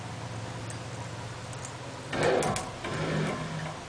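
Battery-powered electric drive motor turning a propeller shaft with a steady low hum, running on a nearly flat 12-volt battery. A brief louder noise comes a little past halfway.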